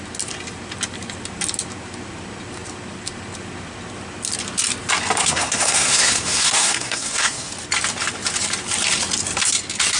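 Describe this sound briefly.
Small metal trinkets and paper scraps clinking, clattering and rustling in a metal tin as a hand rummages through them.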